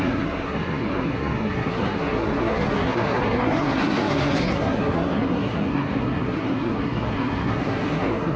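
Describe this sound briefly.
Street traffic heard from a moving bicycle.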